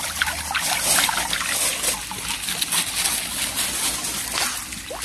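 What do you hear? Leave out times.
Shallow stream trickling over pebbles, with many small splashes and ticks scattered through it.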